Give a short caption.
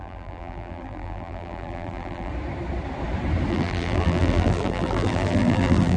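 Freight train of bogie hopper wagons passing through at speed.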